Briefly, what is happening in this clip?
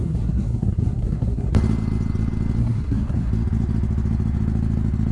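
Mazda RX-7 FD's twin-turbo 13B rotary engine idling steadily, its exhaust loud and low, the sound shifting abruptly a few times.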